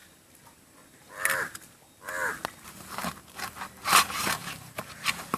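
A hand mixing raw egg into chilli-powder batter mix on a stainless steel plate, with irregular scraping and sticky clicking. A bird calls twice, about one and a half and two and a half seconds in.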